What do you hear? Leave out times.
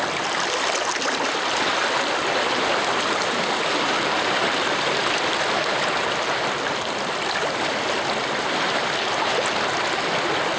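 Rain-swollen mountain stream rushing fast over and around stones, a steady, even roar of turbulent water.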